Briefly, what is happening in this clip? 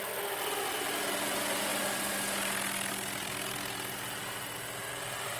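Radio-controlled scale UH-1 Huey model helicopter flying past, its motor whine and rotor noise running steadily.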